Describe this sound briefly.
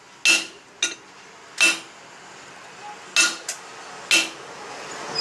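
Hand hammer striking a steel rebar bar on a small steel post anvil.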